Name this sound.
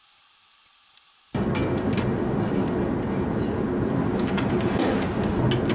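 rim tape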